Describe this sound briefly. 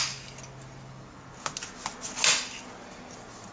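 Knife chopping vegetables on a polished stone cutting board.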